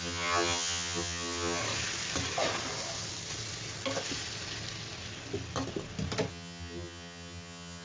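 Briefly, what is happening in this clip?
Besan katre frying and sizzling in masala in a kadhai while a spatula stirs them, knocking against the pan now and then.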